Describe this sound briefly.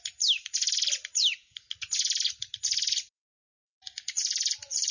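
Male hill prinia (ciblek gunung) singing: bouts of rapid, high, sharp notes, some sliding downward, and dense buzzing trills (the 'ngebren' rattle), broken by a couple of short pauses.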